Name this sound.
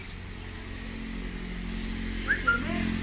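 engine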